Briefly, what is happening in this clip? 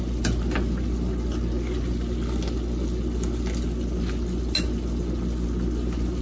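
A few sharp clicks of metal utensils and wooden chopsticks knocking against a pot and bowl as cooked noodles are lifted out.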